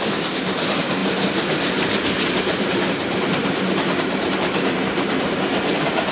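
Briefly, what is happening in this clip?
Two steam-hauled passenger trains running side by side on parallel tracks, heard from an open carriage window: a steady, loud rush of wheels on rails and passing air, with a steady hum underneath.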